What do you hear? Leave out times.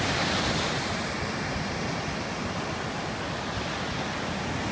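Sea surf breaking and washing up a sandy beach.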